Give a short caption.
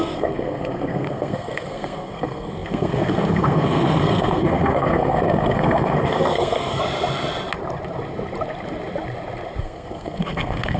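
Underwater sound through a GoPro's waterproof housing: scuba divers' exhaled bubbles gurgling, rising and falling in two slow swells.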